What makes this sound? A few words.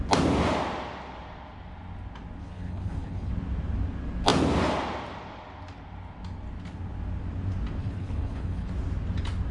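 pistol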